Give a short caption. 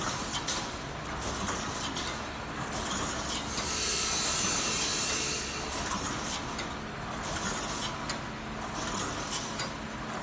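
Automatic wire mesh welding machine running while it produces 358 fence mesh, a steady clattering machine noise with sharp clicks and knocks.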